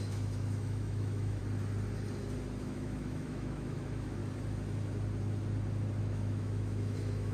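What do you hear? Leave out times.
Riding lawn mower engine running steadily as it mows.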